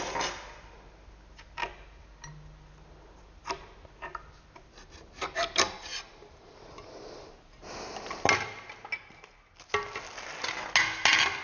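Irregular handling noises as a flat plate and other objects are rubbed, shifted and set down on a 3D printer's bed and a cluttered workbench, with scattered knocks and clatters.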